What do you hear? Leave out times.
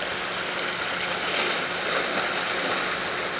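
Seawater washing and lapping, with wind on the microphone.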